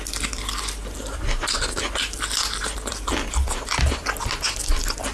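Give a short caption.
Close-miked chewing and biting of chicken masala and khichuri eaten by hand: irregular wet smacks and sharp clicks from the mouth.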